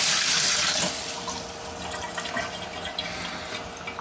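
Water running from a tap, shut off about a second in, then a quiet room with a faint steady hum.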